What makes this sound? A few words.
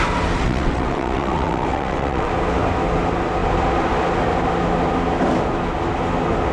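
machinery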